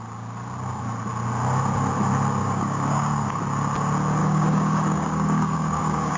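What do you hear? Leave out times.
Off-road vehicle engine running under load on a climb, heard from inside the cabin.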